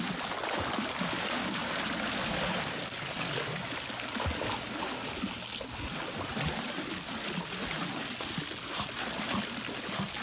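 Garden hose on a jet-stream setting spraying a stream across a swimming pool: a steady hiss and splatter of water on water, with small splashes as a dog paddles through the spray.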